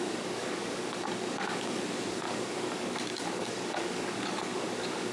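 Small sharp clicks and taps of fingers handling a mini-PCIe 3G modem card as it is seated in a netbook's slot, about eight of them scattered over a few seconds, the loudest about a second in, over a faint steady hum.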